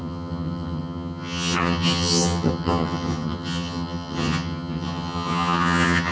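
Sheet of paper rustling and crinkling as it is handled and folded, with fingers rubbing over it. The loudest moment is a sharp crackle about one and a half seconds in.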